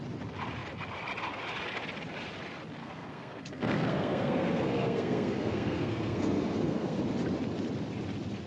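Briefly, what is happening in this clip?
Artillery shelling on a war-film soundtrack: a steady rumbling roar.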